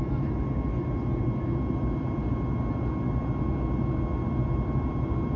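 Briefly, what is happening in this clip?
Boeing 737 MAX 8 cabin noise heard from a window seat beside the engine while climbing out after takeoff: its CFM LEAP-1B turbofan runs in a steady roar with a thin, steady whine on top.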